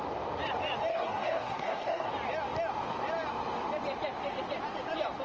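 Futsal players' voices: many short shouted calls to one another, repeating throughout, over a steady hum of city noise.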